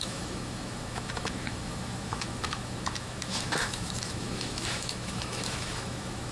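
Keys being pressed: scattered light key clicks at an irregular pace, with one louder click about three and a half seconds in, over a faint steady low hum.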